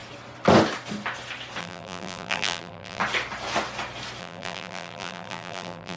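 A sharp knock on the work table less than a second in, then brown craft paper rustling in short bursts as it is handled and rolled into a scroll.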